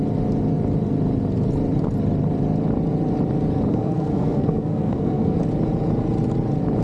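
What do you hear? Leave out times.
Yamaha Ténéré 700's parallel-twin engine running steadily under load on a steep climb, its pitch rising and falling a little with the throttle.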